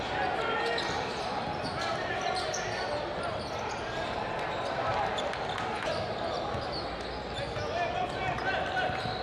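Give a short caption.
Live basketball game sound in an echoing gym: the ball bouncing on the hardwood court, sneakers squeaking, and voices of players and spectators.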